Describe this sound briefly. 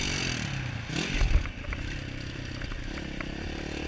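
Yamaha SR500 single-cylinder four-stroke engine ridden hard round a dirt track. It revs up in repeated surges, about five, and drops back in between as the throttle is opened and closed.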